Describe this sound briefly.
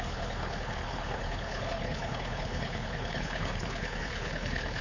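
1981 Case 995 David Brown tractor's four-cylinder diesel engine running steadily.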